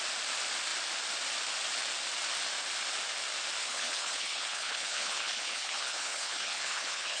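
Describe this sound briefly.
Firework fountains and spinning wheels spraying sparks: a steady, dense hiss with no distinct bangs.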